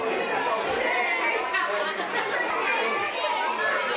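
Crowd chatter of children and parents: many voices talking at once in a steady hubbub, with no one voice standing out.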